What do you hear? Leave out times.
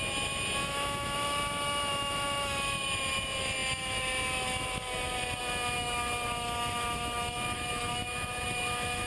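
Electric motor and pusher propeller of a Bixler RC foam plane heard from its onboard camera.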